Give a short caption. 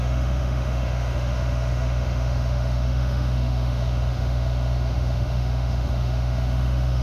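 Genie S-45 boom lift's engine running steadily while the boom is raised, its note shifting slightly a few times.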